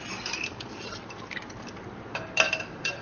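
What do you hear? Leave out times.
Stainless wire-mesh skimmer clinking and scraping against an aluminium pot and colander while cooked rice is scooped out.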